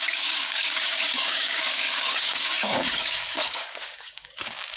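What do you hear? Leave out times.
Dense rustling and crackling of leafy red-ant nests being stirred by hand in a steel bowl.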